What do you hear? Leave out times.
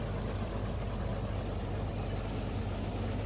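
Punni combine harvester running steadily under load as it cuts standing wheat, a loud, even engine and machinery drone with a steady low hum.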